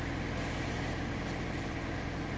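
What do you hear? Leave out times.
Diesel machinery engine running steadily.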